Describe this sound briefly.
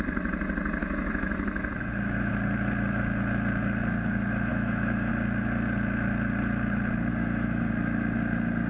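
BMW G650GS single-cylinder motorcycle engine running under way.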